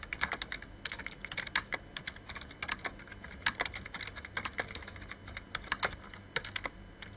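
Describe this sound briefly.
Typing on a computer keyboard.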